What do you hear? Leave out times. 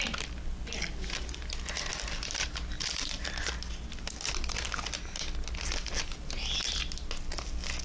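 Close-miked crinkling and rustling of jelly bean packaging being handled, with scattered small clicks as a bean is picked out and eaten.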